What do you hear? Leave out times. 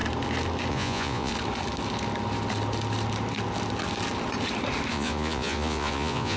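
Plastic parcel wrapping being handled.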